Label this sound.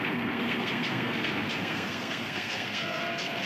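train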